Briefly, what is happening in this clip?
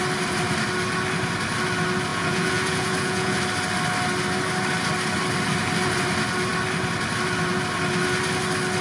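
Farm machinery at a silage harvest running at a constant speed: a steady engine hum with a constant whine.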